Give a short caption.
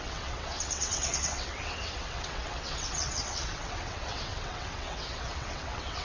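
Steady hiss of rain and a running stream, with small songbirds singing over it.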